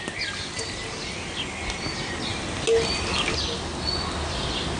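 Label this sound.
bird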